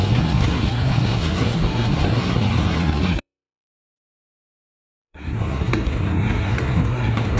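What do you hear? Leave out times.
Inside a vehicle driving through heavy rain: a steady rush of engine, tyres on the wet road and rain on the windshield.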